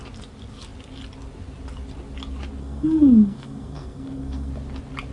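A person chewing a bite of batter-fried tomato, with small scattered mouth clicks. About three seconds in, a short hum from the eater that falls in pitch.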